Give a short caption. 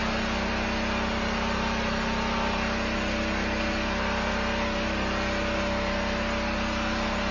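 The 13-horsepower engine of a high-pressure sewer jetter running steadily under load while the jetting hose clears a drain line.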